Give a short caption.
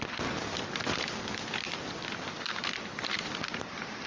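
Bubble wrap and clear plastic packaging crinkling and crackling as an LCD panel is handled and unwrapped.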